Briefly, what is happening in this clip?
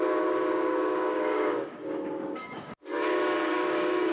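Six-chime steam locomotive whistle, the 'Central of Georgia' chime of Southern Railway No. 4501, sounding one steady chord.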